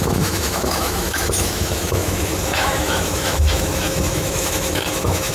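Broth simmering in a stainless steel pot on a gas burner: a steady low hiss with scattered soft ticks and pops, and one dull low thump about three and a half seconds in.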